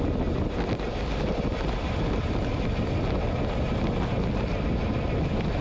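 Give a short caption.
Steady wind rushing over a bike-mounted camera's microphone as a road bike rides at about 50 km/h, with a few faint ticks.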